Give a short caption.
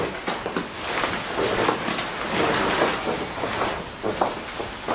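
Clothes and bedclothes rustling irregularly as a person undresses and gets onto a bed.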